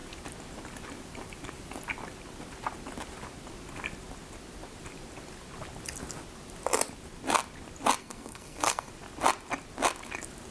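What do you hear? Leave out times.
A person chewing crunchy food close to the microphone.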